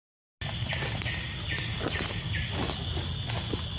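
Steady high-pitched chorus of insects, cut off for half a second near the start. Over it come scattered light clicks and rustles in dry leaf litter.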